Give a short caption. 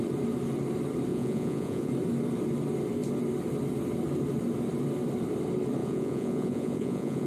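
Paint booth ventilation fan running steadily, a low whir with a hiss above it.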